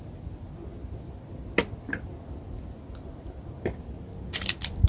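A handful of light, sharp clicks and taps, with a quick cluster of them near the end: drink bottles being picked up and set down on a stone ledge.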